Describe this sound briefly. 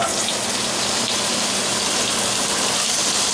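Strips of vegetable marrow sizzling in hot olive oil with cumin seed in a pan.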